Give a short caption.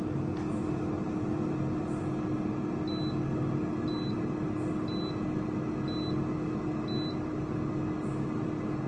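Agaro air fryer oven's fan running with a steady hum.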